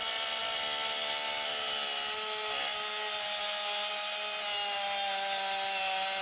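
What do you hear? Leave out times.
Two-stroke chainsaw revving up and running at full throttle as it cuts into an ash trunk, its pitch sagging a little under load.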